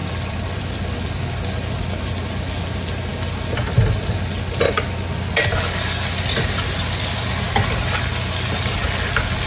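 Pork in soy sauce and vinegar simmering and sizzling in a cooking pot over a steady low hum, with a few sharp knocks of a utensil against the pot from about four seconds in.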